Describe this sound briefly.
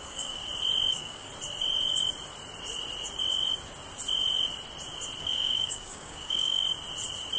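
Night chorus of crickets: one chirps in short, evenly repeated pulses of a single high tone, over a steady, very high-pitched trill from more insects.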